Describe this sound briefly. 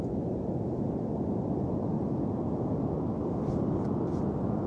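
Steady low rush of sea surf and wind.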